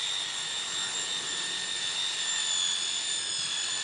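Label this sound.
power tool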